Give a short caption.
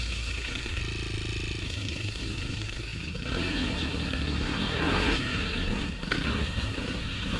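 Motocross dirt bike engine revving up and down as it is raced around a dirt track. A few sharp knocks come through.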